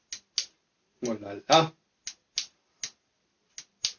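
Spring-assisted pliers of a NORMA folding multitool being squeezed and released by hand, giving a series of short, sharp metal clicks, about six in all.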